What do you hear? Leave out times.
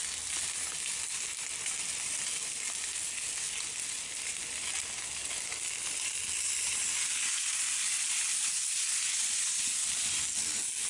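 Meat frying in a pan over a Swedish fire log, a split log burning from the inside: a steady high sizzle with scattered crackles.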